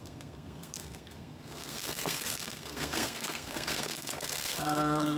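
Plastic and cardboard gift packaging crinkling as a boxed glassware set is handled, starting about one and a half seconds in. A short, steady hum near the end is louder than the crinkling.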